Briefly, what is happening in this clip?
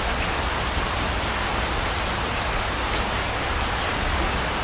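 Steady gentle rain falling, an even hiss of many drops with no pauses, over a low rumble.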